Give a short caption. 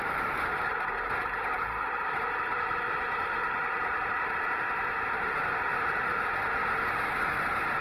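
Sprintcar V8 engine running steadily, picked up by a GoPro mounted on the car.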